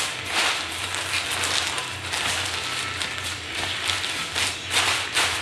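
Fabric of a kite wing rustling and crinkling in irregular surges as it is folded and smoothed flat by hand on a table.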